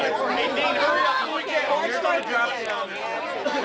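Crowd of people chattering, many voices talking over one another at once.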